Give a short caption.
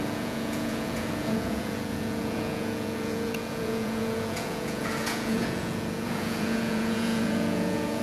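Injection moulding machine running: a steady mechanical hum of several held tones over a rushing background, with a few short sharp clicks or knocks along the way.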